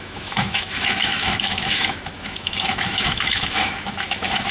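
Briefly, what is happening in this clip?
A halved blood orange being pressed and twisted by hand on a plastic reamer citrus juicer.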